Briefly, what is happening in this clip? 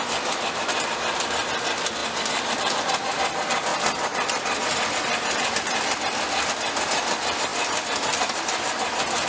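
Lionel O27 model trains running on three-rail tubular track: a steady whir of the locomotive motors with the rattle of wheels on the rails.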